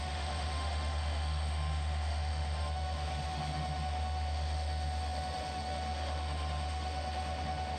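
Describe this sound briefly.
Diesel-electric freight locomotives led by an EMD SD60 working at low speed.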